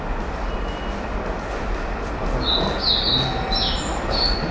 hanzomon metro station, tokyo - afternoon emptiness
at the hanzomon subway station with only recorded voices speaking